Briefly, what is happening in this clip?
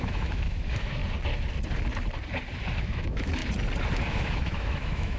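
Mountain bike riding down a rocky, gravelly dirt trail: tyres crunching over loose dirt and stones, with a heavy rumble of riding noise and wind on the handlebar camera's microphone.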